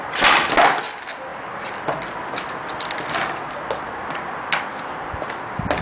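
Skateboard ollie on concrete: the tail snaps against the ground and the board lands just under half a second later, two sharp clacks. Then a few lighter knocks and clicks as the board is shifted and set back under the feet.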